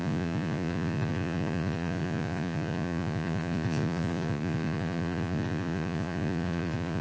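Steady low hum of a running motor, with a faint click about four seconds in.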